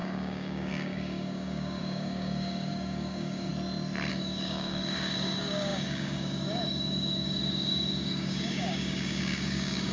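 Thunder Tiger radio-controlled model helicopter in flight: a steady buzz from its engine and rotors over a constant high whine, growing somewhat louder about halfway through as it comes down low.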